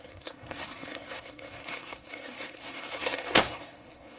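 Thin plastic carrier bag crinkling and rustling as it is handled and cut open with scissors, with one sharp snip-like click about three and a half seconds in.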